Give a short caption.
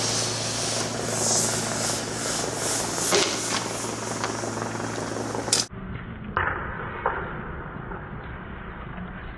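Street riot with tear gas.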